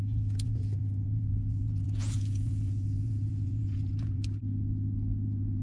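A steady low motor hum, with the swish of a spinning rod casting a popping-cork rig about two seconds in.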